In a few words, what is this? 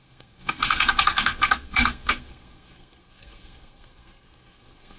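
stylus and keyboard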